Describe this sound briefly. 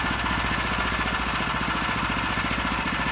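Woodland Mills portable bandsaw sawmill's gasoline engine running steadily.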